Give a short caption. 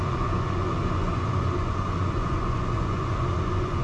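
Steady rush of airflow over the canopy heard inside the cockpit of a DG303 glider in flight, a constant wind noise with a low rumble and an even hiss.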